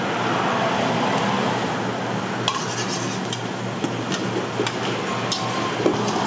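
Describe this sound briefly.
Metal ladle clinking and scraping in an aluminium soup pot and against porcelain plates, with scattered sharp clinks over a steady low hum.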